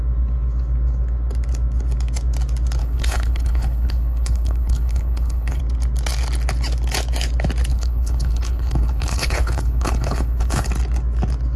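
A foil Donruss Optic trading-card pack being torn open and its wrapper crinkled, a run of sharp crackles starting about one and a half seconds in. A steady low hum runs underneath.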